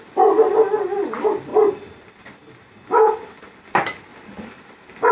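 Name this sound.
dog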